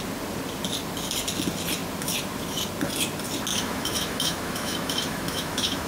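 Small plastic spoon stirring and scraping powdered food dye with a few drops of water against the bottom of a small glass cup: quick, faint, gritty scrapes about three a second, starting about a second in, with a light tap of the spoon on the glass near the middle.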